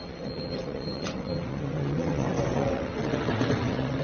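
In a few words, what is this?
background rumble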